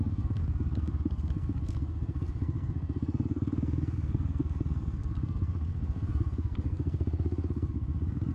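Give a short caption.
Dirt bike engine running under way, its note shifting up and down with the throttle, with a few brief knocks and rattles over rough ground.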